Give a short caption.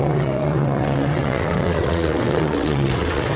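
The two Wright R-2600 Cyclone 14-cylinder radial engines of a B-25 Mitchell bomber run at power in a loud, steady drone as the plane makes a banking pass.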